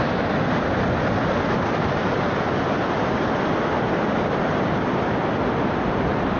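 Sea surf breaking on a sandy beach, a steady rush, mixed with wind on the microphone; a few gusts buffet the microphone near the end.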